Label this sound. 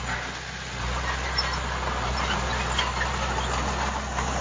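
diesel engine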